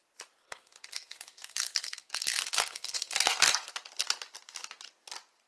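Foil wrapper of a Topps Chrome trading-card pack crinkling and being torn open, a dense crackle that starts about half a second in and stops near the end.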